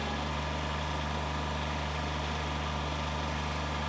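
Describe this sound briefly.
Kubota B2601 compact tractor's three-cylinder diesel engine running steadily while the loader lifts and sets down a heavy log.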